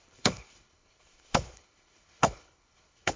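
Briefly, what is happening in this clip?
Axe chopping wood.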